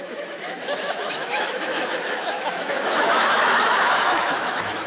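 Studio audience laughing at a punchline, the laughter swelling to its loudest about three seconds in and then easing off.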